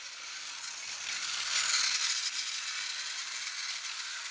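Plarail toy C57 steam locomotive running along plastic track: a steady whirring of its small battery motor and gears, loudest about two seconds in.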